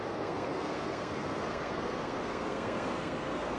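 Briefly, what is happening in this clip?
Uncontrolled blowout of gas and oil jetting from a wellhead: a steady, loud rushing hiss with no let-up.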